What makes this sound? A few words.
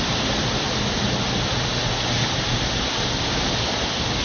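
fountain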